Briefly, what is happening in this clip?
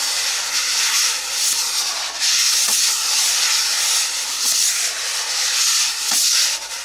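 Wire brushes played on a snare drum: a soft, quiet swishing from brushes swept across the head.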